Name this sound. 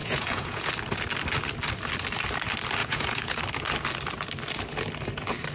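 packaging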